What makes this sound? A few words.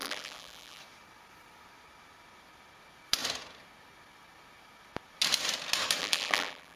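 optical drive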